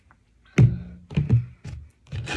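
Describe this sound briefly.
Tarot cards being shuffled by hand, the cards rustling as they slide against one another.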